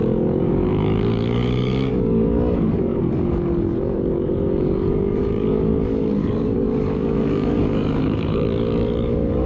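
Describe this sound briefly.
Motorcycle engine running under way, its pitch climbing and dipping several times as the rider works the throttle and gears, over a steady rush of road noise.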